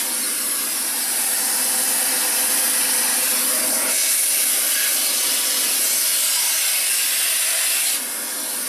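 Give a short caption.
Vacuum cleaner running, its hose nozzle sucking up loose substrate crumbs and droppings from the floor of a terrarium. The hissing rush of air shifts in pitch and level several times as the nozzle is moved about.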